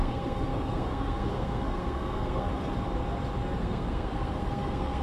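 Steady machine-shop din: machinery and ventilation running, an even noise with a steady high whine over it.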